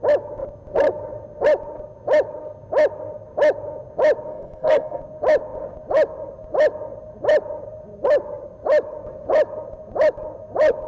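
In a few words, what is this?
dog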